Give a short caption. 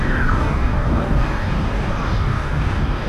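City street traffic.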